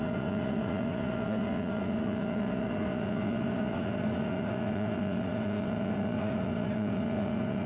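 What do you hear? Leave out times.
Cabin noise of an Airbus A330-300 climbing after takeoff, heard inside beside the wing-mounted Rolls-Royce Trent 700 engine: a steady jet drone with several steady humming tones over the rush of air.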